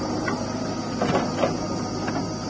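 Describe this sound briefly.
JCB 3DX backhoe loader's diesel engine running steadily while the backhoe digs and dumps soil, with scattered sharp clanks and knocks from the bucket and the earth it moves.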